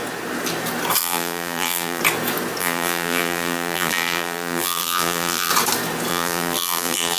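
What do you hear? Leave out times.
Close-up crunching and chewing of crispy Popeyes fried chicken: irregular crisp crunches of the fried breading as it is bitten and chewed, with quieter chewing between.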